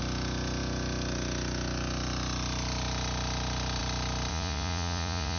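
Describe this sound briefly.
Yanmar L48AE single-cylinder air-cooled diesel engine driving a generator, running steadily under the load of two electric heaters.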